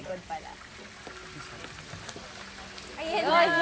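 People's voices briefly at the start and again, louder, in the last second, with a quieter stretch of faint kitchen noise between.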